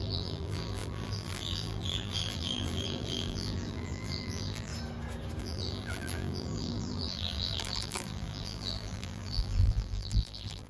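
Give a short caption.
Small birds chirping on and off.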